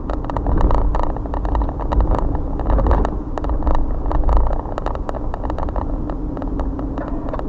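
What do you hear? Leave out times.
Car driving along a town road, heard from inside the cabin: a steady rumble of tyres and engine with a low hum, broken by frequent irregular knocks and rattles.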